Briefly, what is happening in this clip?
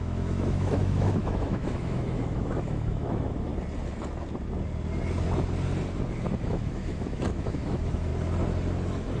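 Motorcycle engine running while riding, its pitch drifting up and down with the throttle, under steady wind and road noise.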